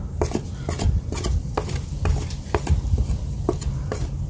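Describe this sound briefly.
Metal putty knife scraping and smoothing putty over a chewed door frame.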